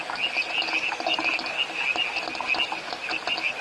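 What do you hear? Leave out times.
A chorus of frogs calling continuously.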